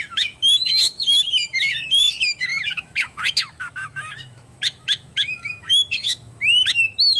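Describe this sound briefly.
Oriental magpie-robin (kacer) singing hard in fighting mood: fast runs of whistled notes mixed with harsh squawks and rasping calls, phrase after phrase with only short pauses.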